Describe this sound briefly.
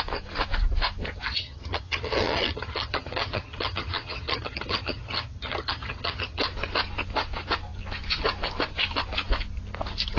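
Close-up chewing and slurping of noodles in spicy broth: a continuous stream of small wet mouth clicks and smacks.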